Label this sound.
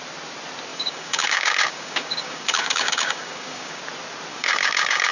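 camera shutter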